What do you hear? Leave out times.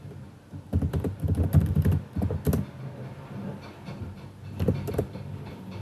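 Typing on a computer keyboard.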